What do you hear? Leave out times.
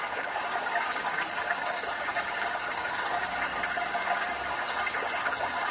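Rain falling steadily in a thunderstorm, an even, unbroken hiss.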